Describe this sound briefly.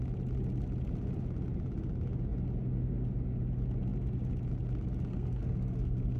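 Car driving at freeway speed: a steady engine drone over road and tyre rumble.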